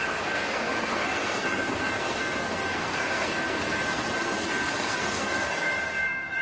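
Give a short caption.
Diesel locomotive's multi-chime horn sounding a long chord over the loud rumble of a passing train.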